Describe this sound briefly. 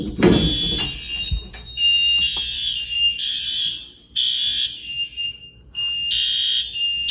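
Fire alarm horns on a Notifier NFS-320 system sounding after a manual pull station has been pulled.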